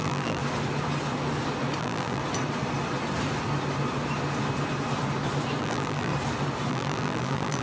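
Automatic paper napkin converting machines running: a steady, dense mechanical din with a constant low hum and a few faint clicks.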